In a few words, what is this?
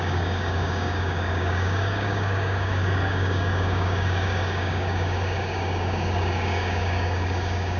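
diesel engine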